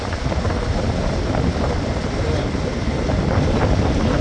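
Wind buffeting the microphone and water rushing along the hull of a sailboat under way, growing a little louder toward the end.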